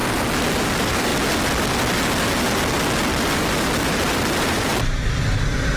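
Steady rush of wind over a camera mounted outside the tow plane during an aerotow. About four and a half seconds in it gives way to the glider cockpit on tow: airflow and the low drone of the tow plane's engine ahead, with four sharp clicks near the end.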